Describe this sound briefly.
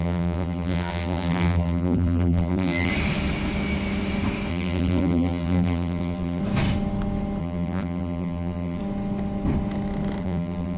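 ZiU-682 trolleybus heard from inside the cabin, standing in traffic with a steady electric hum from its onboard equipment.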